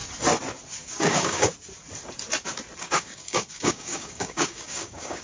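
Cardboard shipping box being opened by hand: cardboard flaps and packing tape scraping, rustling and clicking in irregular strokes, with a couple of longer scrapes a little under one and a half seconds in.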